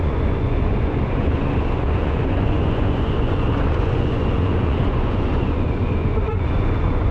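Wind rushing over the microphone and road noise from a custom electric motorcycle riding at speed, with a thin, steady high whine from its electric drive instead of any engine.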